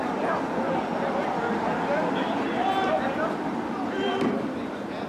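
Distant voices and chatter at a sports field, with a few short calls heard over a steady background hum.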